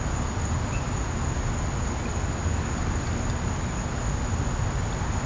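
Steady outdoor ambience: a constant rain-like hiss, though it is not raining, with a continuous high insect trill over it and a low rumble underneath.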